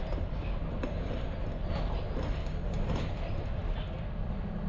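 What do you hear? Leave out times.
Mercedes-Benz OF 917 medium bus's front-mounted diesel engine and road noise heard from the driver's cabin while driving, a steady low drone with scattered rattles and knocks from the cabin.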